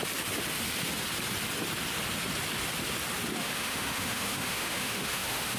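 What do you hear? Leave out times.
Steady rush of water falling down a mountain waterfall that is partly iced over.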